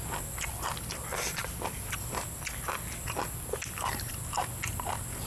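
A person chewing crunchy food close to the microphone, with many short crisp crunches coming a few times a second at an uneven pace.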